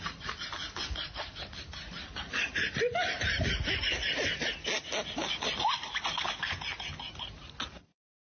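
Laughter in quick, choppy pulses, getting louder about two seconds in and cutting off suddenly near the end.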